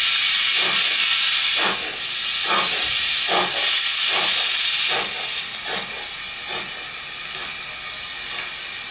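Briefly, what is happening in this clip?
A vintage recording of a British steam locomotive played from a vinyl LP through speakers.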